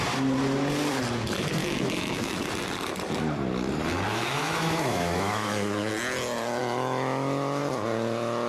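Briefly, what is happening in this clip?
Peugeot 208 rally car engine working through a hairpin.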